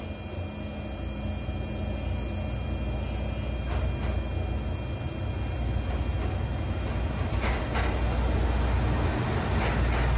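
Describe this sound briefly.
A train running on rails, its sound growing steadily louder, with a few sharp clicks.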